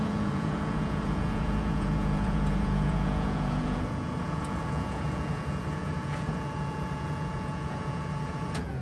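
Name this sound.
paver engine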